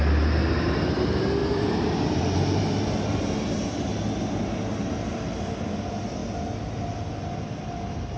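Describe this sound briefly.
KiYa E193 'East i-D' diesel inspection train pulling out and passing close by, its diesel engines running and rising in pitch as it picks up speed, with wheel noise on the rails.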